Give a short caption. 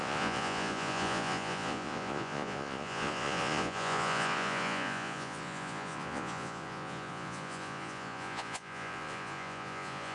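Driving noise of a pickup truck, heard from its cab: steady engine, tyre and wind noise while the truck rolls along.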